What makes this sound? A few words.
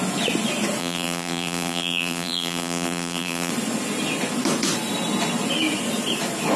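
parakeet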